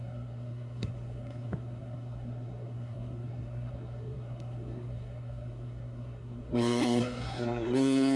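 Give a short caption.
A sousaphone being lifted and settled with a couple of small clicks.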